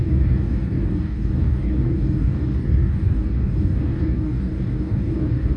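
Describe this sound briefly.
Steady low rumble heard inside the cabin of a Boeing 787-8 airliner on the ground shortly before takeoff, its engines running evenly with no rise in pitch or loudness.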